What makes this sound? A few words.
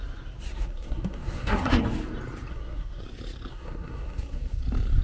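animal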